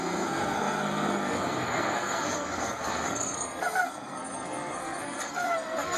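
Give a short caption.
Automated side-loader garbage truck with a Curbtender body working the curb: its diesel engine and hydraulic arm run steadily as the arm lifts and dumps wheeled carts, with sharp knocks of the carts banging against the arm and hopper several times.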